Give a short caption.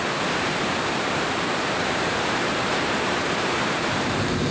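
Steady, unbroken rush of water pouring over a river dam's spillway and down the rapids below.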